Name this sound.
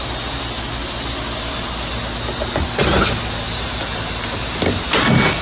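cordless driver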